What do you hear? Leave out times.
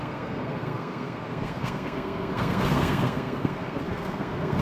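Road and engine noise heard inside a moving Proton car's cabin.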